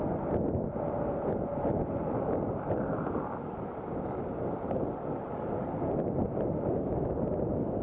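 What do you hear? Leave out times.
Wind rushing over an action camera's microphone on an electric scooter riding at road speed, with a steady roar of road and traffic noise.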